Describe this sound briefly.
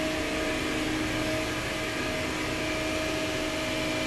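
Steady machine hum of running commercial kitchen equipment: several steady tones over a low rumble and hiss, shifting slightly in strength as the phone moves through the room.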